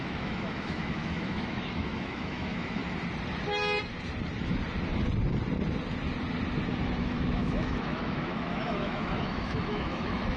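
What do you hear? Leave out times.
Outdoor street ambience of a crowd talking among cars.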